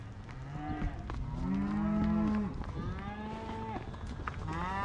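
Beef cattle mooing in a crowded pen: a short call about a second in, then three long, drawn-out moos one after another. The cows and calves are being sorted apart for weaning.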